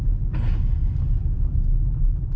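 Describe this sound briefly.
Steady low rumble of a car driving on a gravel road, heard inside the cabin.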